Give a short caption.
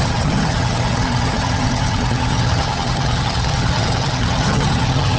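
A 2008 Kubota M5040 tractor's diesel engine running steadily under the front loader as it pushes and stacks broken concrete foundation blocks.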